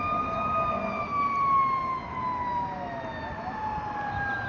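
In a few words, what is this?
siren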